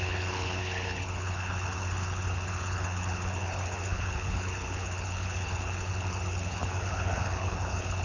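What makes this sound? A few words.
cricket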